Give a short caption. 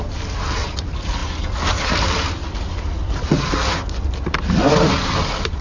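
Steady low hum of a fishing boat's machinery.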